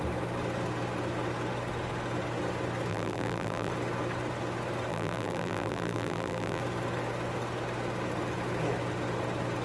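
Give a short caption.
Film projector running: a steady mechanical whir over a low hum.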